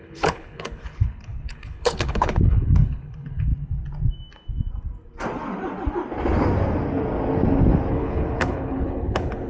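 Sharp clicks and clanks, then a short high beep, then the loader-crane truck's engine starts about halfway through and settles into a steady run.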